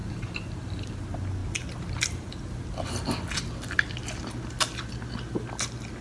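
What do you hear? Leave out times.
Close-miked mouth sounds of a person biting and chewing sauce-soaked corn on the cob.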